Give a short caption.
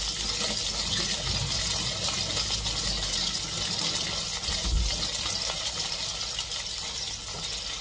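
Chicken pieces sizzling steadily in a covered electric frypan, a constant hiss.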